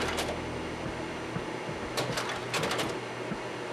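Kodak Ektagraphic III slide projector changing slides: bursts of mechanical clicks and clunks from the slide-change mechanism near the start and again from about two to three seconds in, over a steady low hum.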